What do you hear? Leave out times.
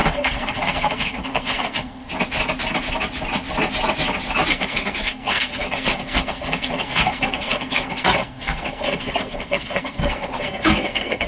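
Hydraulic floor jack being pumped to lift a car: irregular creaks and clicks from the handle and lifting arm, over a faint low steady hum.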